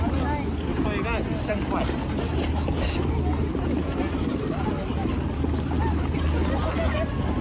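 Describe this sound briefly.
Public ice rink crowd: many people chattering in the background while skate blades scrape and glide on the ice, over a steady low rumble.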